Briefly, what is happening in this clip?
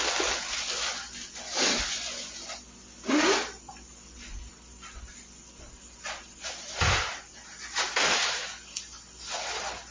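Plastic bag of flour tortillas crinkling and rustling in scattered bursts as it is shaken and handled.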